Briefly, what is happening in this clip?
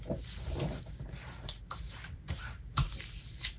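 A sheet of paper being folded by hand into a paper airplane: soft rustles and a handful of short, crisp crinkles and scrapes as fingers roll a flap over and press the crease flat.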